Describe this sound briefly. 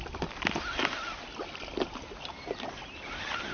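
Water lapping against an inflatable boat, with scattered small knocks and splashes.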